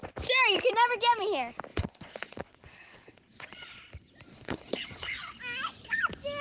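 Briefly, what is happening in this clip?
Children shouting and squealing at a high pitch.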